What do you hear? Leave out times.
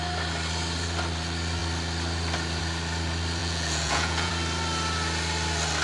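Bobcat MT100 mini track loader's diesel engine running steadily, with a higher whine that comes and goes as the loader works. A few sharp knocks of debris are heard along the way.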